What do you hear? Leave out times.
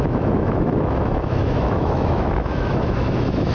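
Honda XRM 125 Fi's single-cylinder four-stroke engine running steadily while the motorcycle rides downhill, under wind rushing over the handlebar-mounted microphone.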